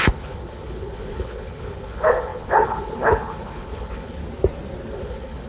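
A sharp click, then a Dutch Shepherd dog gives three short barks about half a second apart, followed by a second, softer click.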